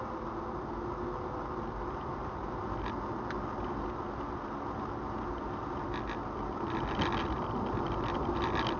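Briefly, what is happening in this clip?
Steady road and engine noise inside a moving car, picked up by a dash cam's built-in microphone. Scattered sharp clicks and rattles come through.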